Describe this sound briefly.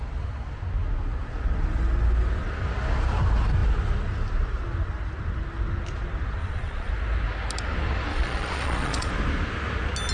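Street traffic.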